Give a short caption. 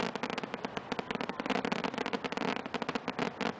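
Aerial firework shells bursting in a rapid, continuous barrage of bangs.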